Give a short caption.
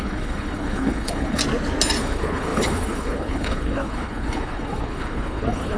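Steady low rumble of vehicle engines by the road.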